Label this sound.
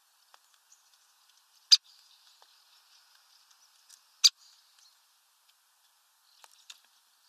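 woodpecker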